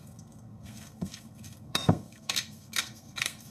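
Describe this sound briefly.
Spice grinder being twisted and a spice jar shaken over a ceramic bowl, giving a run of sharp clicks and taps with light clinks of dishware.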